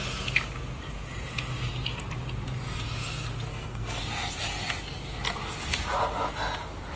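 A couple breathing heavily and gasping during lovemaking: soft, hissy breaths come and go, the strongest about five and a half to six and a half seconds in, over a steady low hum.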